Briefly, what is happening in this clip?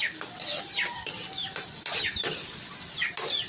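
Onion, garlic and tomato sizzling in hot oil in an aluminium wok, while a metal spatula stirs them, scraping and clicking against the pan many times.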